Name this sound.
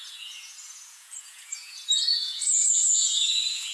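songbird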